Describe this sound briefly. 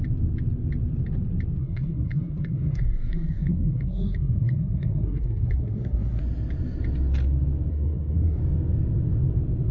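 Fiat Panda heard from inside the cabin while driving: steady engine and road rumble.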